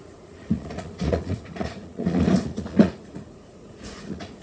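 Plastic toy figures being handled and rummaged through: a string of knocks and rustles in the first three seconds, the loudest about three seconds in, then a few light clicks near the end.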